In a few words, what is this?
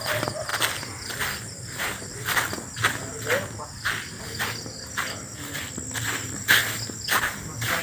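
footsteps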